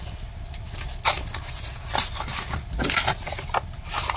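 Paper bills and a plastic binder pocket rustling as cash and a paper card are handled and slipped in. It comes as short brushes and crinkles, the loudest about three seconds in.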